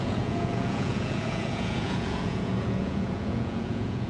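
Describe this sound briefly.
Motorcycle engines running and revving as bikes and a car pass by on a twisty road, with the sound of the engines rising and falling as they go by.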